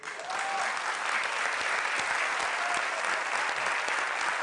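Studio audience applauding, beginning a moment in and keeping up steadily.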